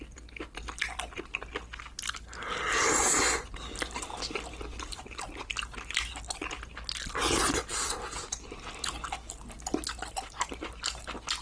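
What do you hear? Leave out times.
Close-miked eating sounds: chewing and small wet clicks of mouth and utensils as ramen noodles and broth from a spicy sundae-gopchang hotpot are eaten.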